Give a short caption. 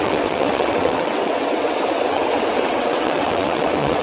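Steady rushing of river water, an even hiss running over rocks.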